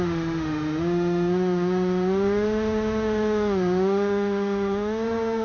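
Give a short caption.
Brushless electric motor and propeller of a Reptile Dragon FPV plane, heard from onboard, humming at a steady pitch that rises and falls with the throttle.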